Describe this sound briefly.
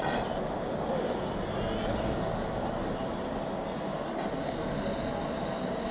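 Electric 1/10-scale RC touring car with a 17.5-turn brushless motor lapping an asphalt track. Its high motor whine rises and falls through the straights and corners over a steady background rush.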